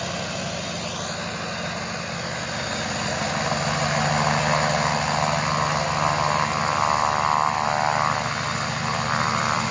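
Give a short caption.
Antonov An-2 biplanes' nine-cylinder Shvetsov ASh-62 radial engines running with propellers turning, the planes moving about on the grass.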